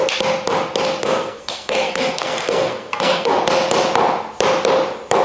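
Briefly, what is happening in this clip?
Rubber mallet tapping wooden shelf slats into a wooden plant-stand frame: a few single knocks.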